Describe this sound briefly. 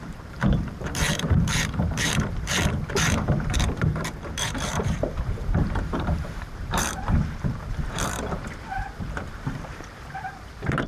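Ratchet wrench tightening the centre nut of a boat steering wheel onto its helm shaft, with a few metal knocks as the washer and nut go on.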